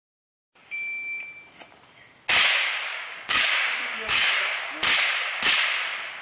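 A shot timer's start beep, then five .22 rimfire shots fired in quick succession over about three seconds, each followed by an echoing tail.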